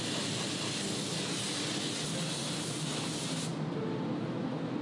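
Spray gun hissing as it sprays finish onto a wooden cuckoo clock case, cutting off suddenly a little over halfway through. A steady low hum runs underneath.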